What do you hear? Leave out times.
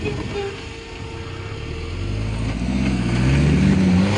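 Off-road buggy engine revving as it drives over rough ground, its pitch rising and falling with the throttle.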